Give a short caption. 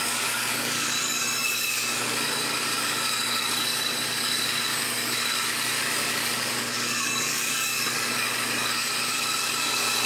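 Porter-Cable band saw running and cutting through a thin wooden board.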